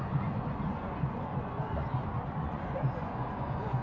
On est plus chaud que le climat!